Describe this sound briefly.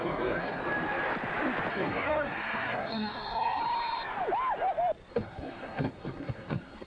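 Football players shouting and a stadium crowd, picked up by field microphones during a play.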